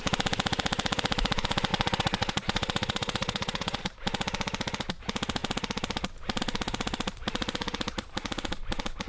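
Airsoft gun firing on full-auto in long bursts: a fast, even rattle of many shots a second, broken by short pauses.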